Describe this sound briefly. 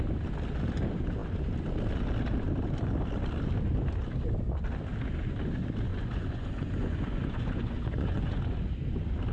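Wind buffeting the microphone over the steady rumble of a mountain bike riding fast down a downhill trail, with scattered clicks and rattles from the bike and tyres on the ground.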